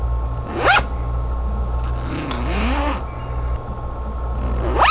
Sound effects > Objects / House appliances
OBJZipr-Blue Snowball Microphone Zipper, Jacket Nicholas Judy TDC
A jacket zipper.
jacket, foley, zipper